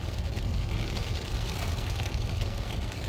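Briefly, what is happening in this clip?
Rain pattering on a car's windshield and roof, heard from inside the cabin, over the low rumble of the car driving along a dirt road.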